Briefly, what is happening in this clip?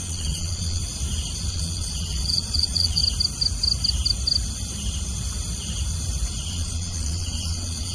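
Insects chirping outdoors.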